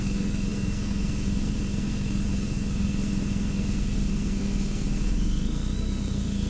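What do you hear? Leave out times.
A car engine idling steadily, with a thin high whine over a low hum.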